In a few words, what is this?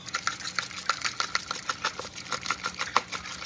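stirring utensil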